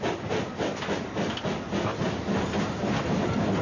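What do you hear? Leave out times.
FS 625 100 steam locomotive, double-headed with 880 051, pulling away.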